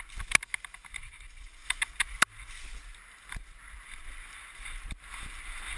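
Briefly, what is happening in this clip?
Mountain bike ridden fast down a gravel forest trail, heard from a handlebar-mounted camera: tyres hissing over gravel, the bike rattling and clicking over bumps in bursts, with a low rumble of wind on the microphone.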